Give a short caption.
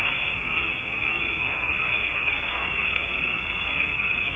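Steady high hiss on a barn owl nest-box microphone.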